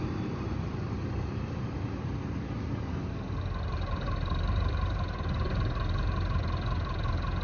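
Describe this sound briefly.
Landini farm tractor's diesel engine running.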